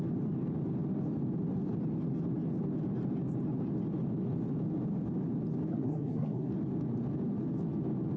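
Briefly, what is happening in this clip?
Steady, loud cabin noise of an Airbus A330-200 airliner in flight, heard from a window seat over the wing: an unbroken rumble of engines and airflow, strongest in the low range, holding an even level throughout.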